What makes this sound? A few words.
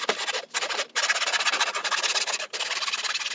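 handsaw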